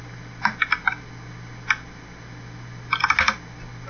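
Keystrokes on a computer keyboard: a few separate presses, then a quick run of presses about three and a half seconds in, as a number is deleted from a command with the backspace key.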